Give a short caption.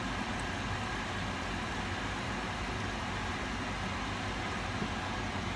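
Steady hiss of hot oil frying sesame-coated binangkal dough balls in a pot, over a low, even hum.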